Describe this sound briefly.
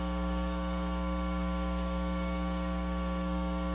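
Steady electrical mains hum with a stack of overtones, unchanging in pitch and level.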